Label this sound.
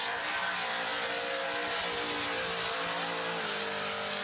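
drag car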